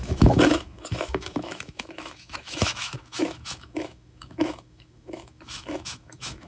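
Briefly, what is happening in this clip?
Pokémon trading cards and booster-pack wrappers being handled.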